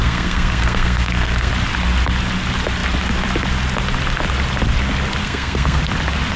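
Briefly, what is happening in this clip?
Steady rain falling, with many separate drop ticks.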